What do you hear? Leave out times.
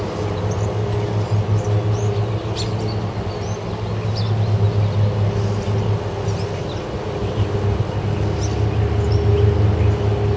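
Light wind buffeting the camera's microphones as an uneven low rumble, over a steady low hum.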